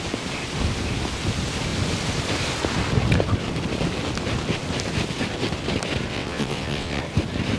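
Footsteps crunching in snow while walking, with wind rumbling on the microphone.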